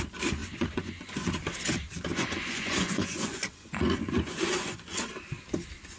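Paper rustling and crinkling as an old instruction booklet and loose printed sheets are handled, with scattered small taps and clicks at an irregular pace.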